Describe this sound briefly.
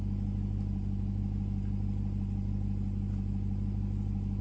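Steady low mechanical hum, loud and unchanging, like an engine or machine running close by.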